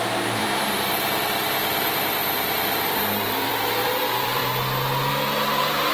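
Cummins 6.7-litre turbo-diesel in a 2017 Ram pickup running hard on a chassis dyno during a power run, loud and steady with a high whine that rises about half a second in and then holds.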